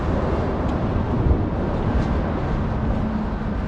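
Steady low outdoor rumble with a noisy hiss and no distinct events.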